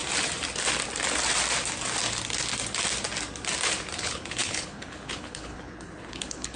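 Plastic snack bag of roasted peanuts crinkling as it is handled and turned over, busy for about five seconds and then quieter.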